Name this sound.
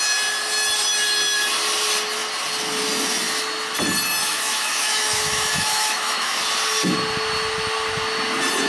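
sliding glass door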